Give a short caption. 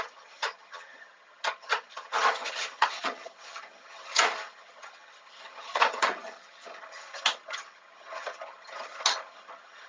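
Loose metal hardware clinking and clattering while someone rummages for a 1/4-inch nut, with irregular sharp knocks and short runs of rattling.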